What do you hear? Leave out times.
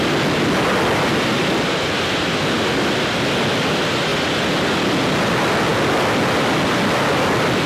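Loud, steady rush of freefall wind blasting over a skydiving camera's microphone.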